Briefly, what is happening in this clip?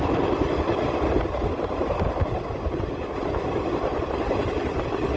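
Express passenger train under way: the steady, even rumble of the moving train.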